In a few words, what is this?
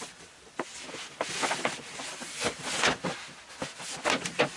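rustling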